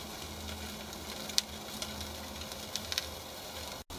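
Steady hiss of a tri-tip searing on the grate inside a closed ceramic kamado grill, with a low hum underneath. A few sharp crackles come about one and a half and three seconds in.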